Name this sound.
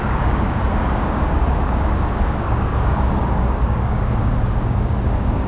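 traffic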